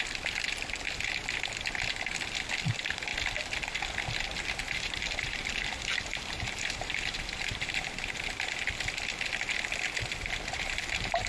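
Underwater ambience recorded on the seabed: a steady dense crackle of fine clicks. A single sharp low knock sounds near the end.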